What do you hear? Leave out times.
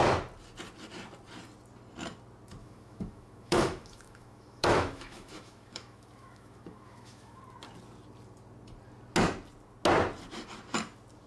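Meat cleaver chopping a raw chicken through meat and bone onto a plastic cutting board.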